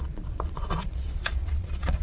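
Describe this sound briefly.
Ballpoint pen scratching as it writes on a printed tachograph slip.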